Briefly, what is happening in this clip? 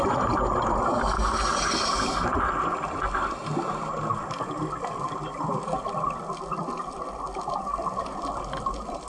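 Scuba diver's breathing through a regulator, heard underwater.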